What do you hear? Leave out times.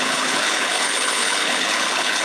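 Homemade Quorn tool and cutter grinder running steadily.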